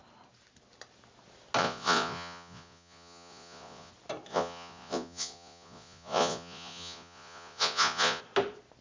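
Irregular clicks and knocks of a screwdriver and a plastic plug being handled as a replacement plug end is fitted to a vacuum's power cord, coming in small clusters with short gaps between.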